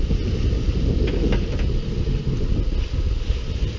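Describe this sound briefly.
Wind buffeting the microphone on a fishing boat at sea, a loud steady low rumble.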